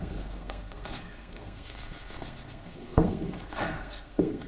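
Marker pen writing and rubbing out on a whiteboard: faint scratchy strokes, with a few sharper strokes in the second half.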